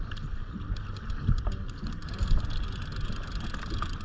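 Fishing boat's outboard motor running steadily at trolling speed, with wind buffeting the microphone and faint scattered ticks.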